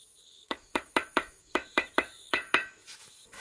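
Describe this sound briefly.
Bricklaying with a steel trowel: quick runs of sharp taps, each with a short metallic ring, as bricks are knocked down into wet cement mortar, three runs in all. Between them come scrapes of the trowel spreading and cutting off mortar.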